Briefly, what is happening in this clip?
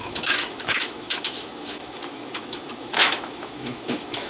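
Irregular clicks and light metal taps from a Macintosh SE/30's sheet-metal chassis and drive frame being handled and fitted back together, with a screwdriver working at the frame.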